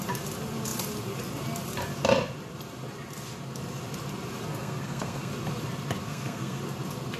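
Ground-meat sauce sizzling in a frying pan while a wooden spatula stirs and scrapes through it. About two seconds in there is a single loud knock, as a pot lid is set down on a pot.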